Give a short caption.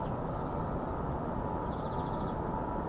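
A steady, dark ambient sound-design drone: a dense low rumble with faint held tones, broken now and then by short high chirps of rapid clicks.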